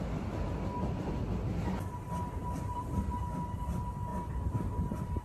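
Narrow-gauge steam train running, heard from an open-sided carriage: a loud steady rumble of wheels on rails, with a thin steady squeal joining about a second in.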